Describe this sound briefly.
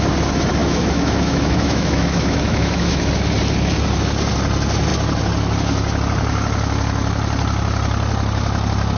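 Tractor diesel engine and a PTO-driven SIP Tornado 80 corn picker running steadily while harvesting maize: a continuous mechanical drone with a steady hum.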